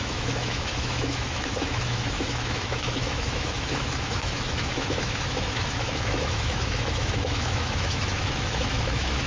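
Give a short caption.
Steady rain: an even hiss of falling water dotted with faint ticks of single drops.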